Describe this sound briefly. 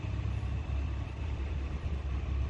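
Fishing boat's engine running steadily: a continuous low drone with an even hiss above it and no break.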